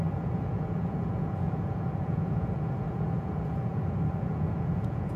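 Steady cabin noise of a Boeing 777-200 in cruise flight: a constant low rumble of engines and airflow, with a faint steady whine on top.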